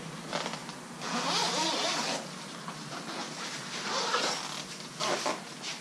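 Soft fabric rod holdall being handled and packed: cloth rustling in a few separate swishes, the longest about a second in, which sounds like a zip being run.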